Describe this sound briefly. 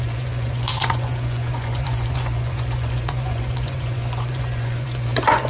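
Measuring spoons and a measuring cup clicking against each other as they are handled, with a few sharp clicks.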